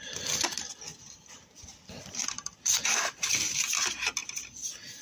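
Hands handling unboxing packaging: cardboard and plastic rustling, with a few light clicks and knocks, busiest about two and a half to three and a half seconds in.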